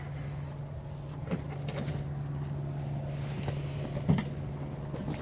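A steady low hum, with scattered soft clicks and knocks and a brief high chirp about half a second in.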